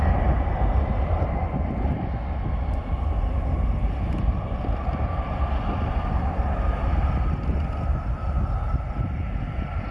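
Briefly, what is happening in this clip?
Jet airliner's engines rumbling, gradually fading.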